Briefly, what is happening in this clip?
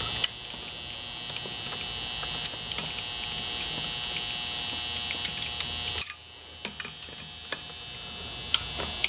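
Light metallic clicks and taps of a wrench working on a sander's pad spindle, over a steady electrical-sounding hum.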